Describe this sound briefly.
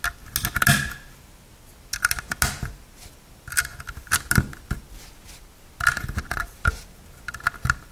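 LEGO plastic bricks being handled and pressed onto a model, giving irregular sharp clicks and snaps with small plastic clatters in between.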